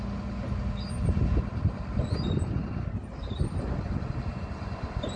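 A Mercedes refuse truck with a Faun Variopress body runs at the rear with its diesel engine going. There are a few heavier knocks about a second in, and several short high squeaks, as the rear bin lift is worked.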